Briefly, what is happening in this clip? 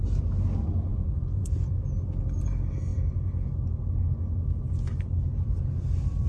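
Car driving slowly, heard from inside the cabin as a steady low rumble from the engine and tyres.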